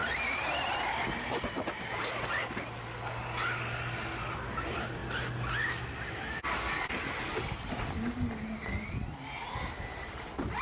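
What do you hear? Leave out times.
RC buggy motors whining, the pitch rising and falling again and again as the cars accelerate and brake through a rough dirt section. A few sharp knocks come as they land and hit the bumps.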